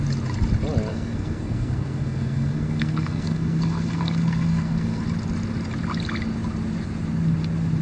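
Thin paint reducer pouring from a can into a plastic paint bucket in a steady trickle that sounds like peeing, under the steady drone of an engine running.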